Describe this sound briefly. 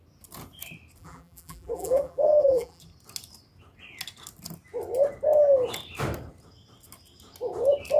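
Caged spotted dove cooing.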